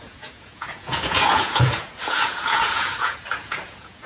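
Plastic shopping bag rustling and crinkling as groceries are pulled out of it, with one soft thud a little under two seconds in.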